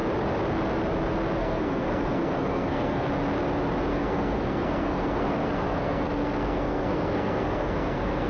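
Motorcycle on the move: heavy wind noise on the rider's microphone over a steady engine hum whose pitch drops slightly about one and a half seconds in.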